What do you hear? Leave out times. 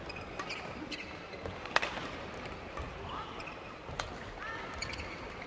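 Badminton hall between rallies: the crowd chatters, with a few sharp knocks.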